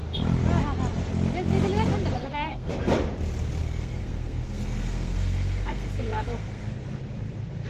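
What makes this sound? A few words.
engine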